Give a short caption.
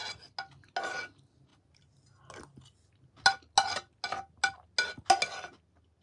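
Close-up eating sounds: chewing kimchi noodles, with a metal spoon clinking and scraping against a frying pan in many short, ringing clicks.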